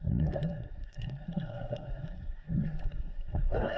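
Underwater water noise as heard by a submerged camera: a muffled low rumble that swells twice, with scattered small clicks and bubbling.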